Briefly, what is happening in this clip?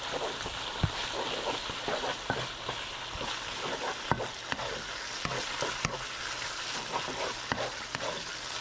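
Food sizzling in hot oil in a pan while a spatula stirs and scrapes it, with many short clicks and knocks of metal on the pan.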